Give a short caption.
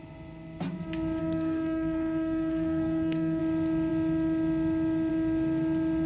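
Hydraulic press running with a steady pump hum while plastic toys are crushed under its platen.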